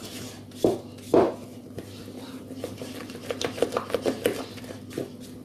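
Silicone spatula stirring thick chocolate cake batter in a stainless steel bowl. There are two sharp knocks on the bowl about a second in, and a run of quick scraping clicks in the second half.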